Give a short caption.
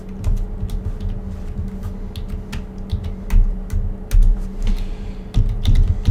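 Typing on a computer keyboard: scattered key presses.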